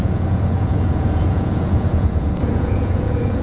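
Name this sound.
vehicle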